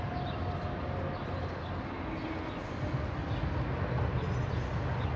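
Steady ambience of a large covered public plaza: a constant low rumble under a wash of faint distant voices, with a few small clicks and ticks.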